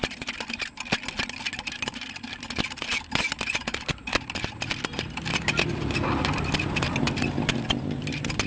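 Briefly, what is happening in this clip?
Motorcycle roller chain running over the sprockets of a homemade screw jack as it is turned, a dense run of small metallic clicks and rattles over a steady hum.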